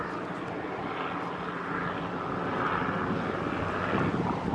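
A steady engine drone with a low hum, slowly growing louder.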